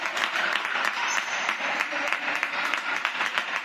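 Spectators clapping and applauding steadily, with some crowd voices mixed in.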